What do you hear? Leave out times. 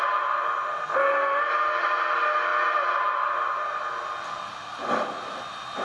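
Sound decoder (QSI Magnum) in an O-scale Santa Fe 2-10-4 steam locomotive model playing a Santa Fe steam whistle: two long blasts.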